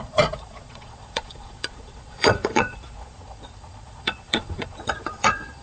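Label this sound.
kettle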